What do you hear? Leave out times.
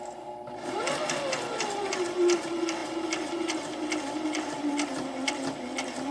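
Brother XM2701 electric sewing machine stitching through fabric.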